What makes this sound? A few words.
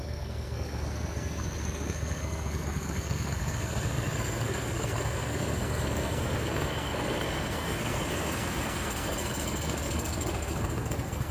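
diesel locomotive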